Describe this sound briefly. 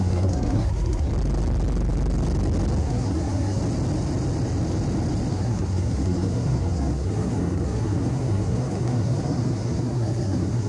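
Cabin noise of an Avro RJ85's four turbofan engines at takeoff power, heard from a window seat beside the wing, as the jet rolls down the runway, lifts off and climbs.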